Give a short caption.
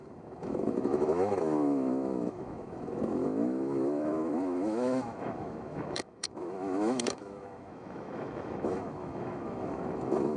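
Off-road motorcycle engine being ridden hard, its pitch rising and falling constantly as the throttle is worked and released, with a few sharp knocks and clatters from the bike over rough ground.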